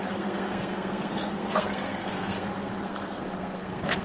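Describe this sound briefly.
Boat motor running steadily with a constant hum, with a few short sharp ticks.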